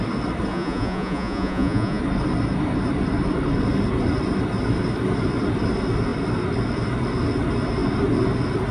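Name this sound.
ambient noise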